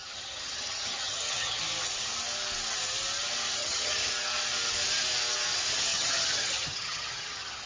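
Handheld angle grinder with an abrasive disc sanding along a wooden door-frame post, its motor whine wavering as the disc presses on the wood. Near the end the grinding noise drops off and the sound fades away.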